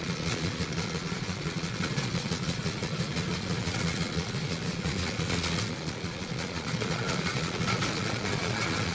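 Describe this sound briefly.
Railway inspection motor trolley running along the track.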